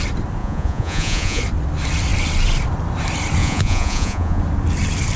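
Spinning fishing reel cranked in short spurts against a fish on the bent rod, each spurt a dry whirring rasp lasting about half a second to a second, with brief pauses between. A low wind rumble sits underneath, and a single sharp click comes about three and a half seconds in.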